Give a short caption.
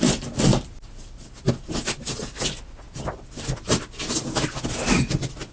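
Packing tape on a cardboard box being slit and torn open, with irregular scraping, crackling and rustling of tape and cardboard as the flaps are pulled back, and a few sharp clicks.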